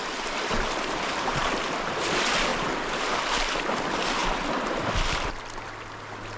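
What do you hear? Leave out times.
Shallow stream rushing over rocks in a riffle, with scattered splashes.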